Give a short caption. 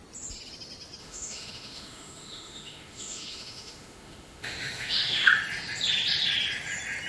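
Forest birdsong: several birds chirping and trilling high.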